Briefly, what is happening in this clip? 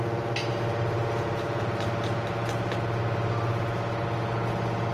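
Hydraulic scrap metal baler running.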